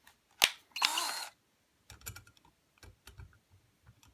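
A power drill gives a sharp click and then a brief spin of about half a second, its pitch rising as the motor starts, followed by scattered light clicks and taps as the bit is set onto a machine screw of a ceiling fan mounting bracket.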